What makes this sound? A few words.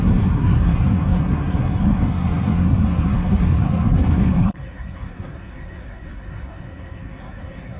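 military vehicle engine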